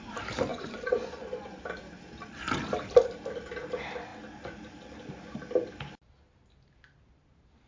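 Bathroom tap running into a sink, with splashing as water is scooped onto the face during face washing. The sound cuts off suddenly about five and a half seconds in.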